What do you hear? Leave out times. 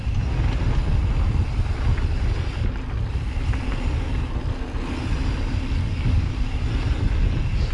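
Mountain bike descending a dirt trail at speed: wind buffeting the GoPro's microphone over the rumble of the tyres, with scattered clacks and rattles from the bike over bumps.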